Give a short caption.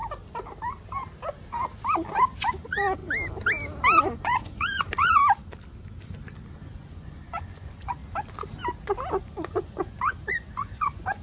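Twelve-day-old cockapoo puppies squeaking and whimpering.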